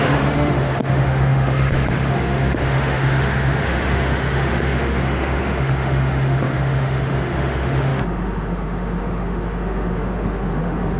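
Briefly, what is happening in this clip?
Vehicles driving through a flooded street.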